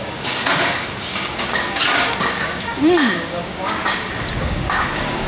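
Occasional light clinks of chopsticks and tableware against bowls and dishes while eating, with a woman's short 'mm' of appreciation about two and a half seconds in.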